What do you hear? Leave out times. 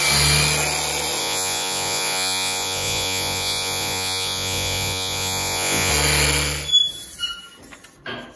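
Handheld electric disc sander with a flat sanding disc running steadily against the rail of a chainsaw guide bar, dressing the rail smooth and square.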